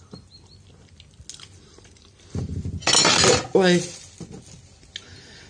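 A metal spoon dropped and clattering down for about half a second, a little past halfway, followed by a short startled "oy". Before it, faint eating noises and small spoon clicks.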